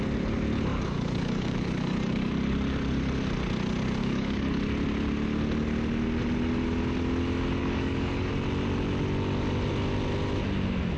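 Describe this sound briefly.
Briggs & Stratton LO206 single-cylinder four-stroke kart engine at racing revs, heard onboard.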